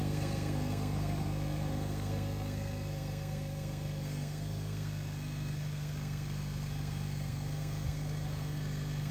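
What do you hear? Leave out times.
2013 Hyundai Veloster's 1.6-litre Turbo GDi four-cylinder engine idling steadily.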